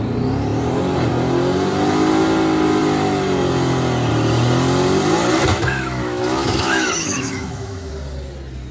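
Twin-turbo Coyote 5.0 V8 Mustang doing a burnout: the engine revs up and holds high with its pitch swelling and sagging for about six seconds, with short chirps near the end. It then drops back to a lower, steady idle about seven and a half seconds in.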